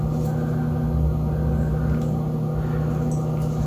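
A steady low hum runs throughout, with a few faint soft clicks from fingers pressing a silicone scar pad onto the skin of a foot.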